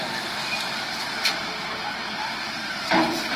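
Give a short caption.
HELI ZL35E wheel loader's diesel engine running under load as it pushes through brush, with branches and small trees snapping and cracking again and again.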